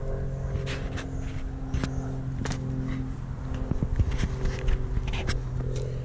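A steady low motor hum, like a vehicle engine idling, runs under scattered clicks, scrapes and knocks from a German Shepherd nosing and pawing in dry dirt and mouthing a hand. The loudest knocks come about three and a half seconds in.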